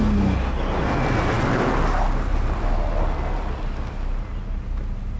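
Low, steady wind-like rumble and hiss that slowly fades, with a brief falling tone in the first half-second.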